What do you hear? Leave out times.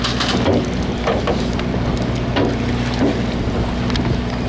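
Steady low drone of a deep-sea party boat's engine, with wind buffeting the microphone and a few short knocks and splashes scattered through.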